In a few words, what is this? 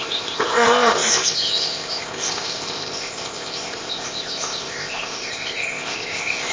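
bumblebee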